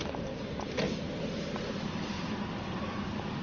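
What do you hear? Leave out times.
Steady low engine and tyre hum heard inside a car's cabin as it drives slowly.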